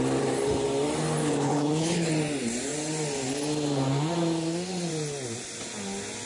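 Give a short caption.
Bissell Powerforce upright vacuum cleaner running over carpet.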